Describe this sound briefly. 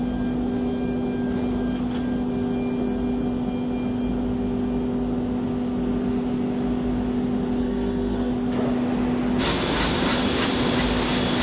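ATC CNC router running, its spindle giving a steady hum over the rush of the dust-extraction system.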